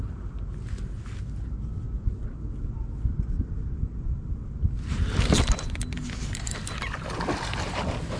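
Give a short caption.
Steady low rumble of wind on the microphone over a kayak on the water, with scattered clicks and knocks from handling a fishing rod and reel.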